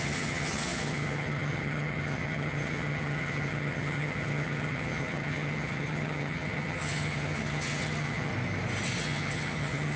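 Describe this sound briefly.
Stainless-steel peanut powder grinding mill running with a steady motor hum, broken by five short, loud hissing bursts in the first two-thirds.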